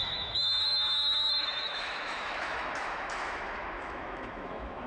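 Referee's whistle blown in the sports hall: a short blast, then a longer one of about a second, shrill and steady. A noisy wash of voices echoing in the hall follows and slowly fades.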